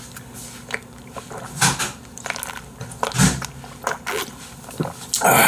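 A person drinking from a small drink carton close to a microphone: mouth and swallowing sounds with scattered small clicks and a low thud about three and a half seconds in. Near the end comes a loud, hissing burst of noise lasting under a second.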